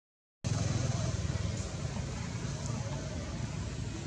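Steady low rumble and hiss of outdoor background noise. It drops out to dead silence for about half a second near the start, then carries on a little quieter.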